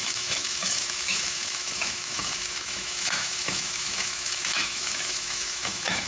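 Metal ladle stirring and scraping crushed chicharon, chopped onion and sliced green chilies in a steel wok over a steady frying sizzle, with scattered sharp clinks of metal on metal.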